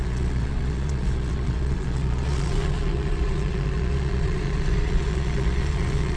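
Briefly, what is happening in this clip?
Steady low hum of an idling engine, holding an even pitch throughout.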